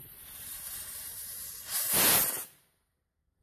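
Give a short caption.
Fireworks going off: a long hiss with sharp pops.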